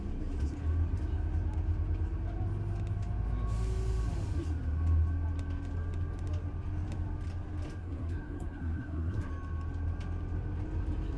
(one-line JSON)
{"title": "Bus 57 Paris - Bus 57", "date": "2011-07-18 14:30:00", "description": "world listening day", "latitude": "48.85", "longitude": "2.38", "altitude": "43", "timezone": "Europe/Paris"}